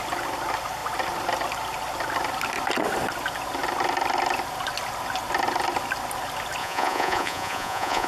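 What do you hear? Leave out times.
Shallow creek water trickling steadily.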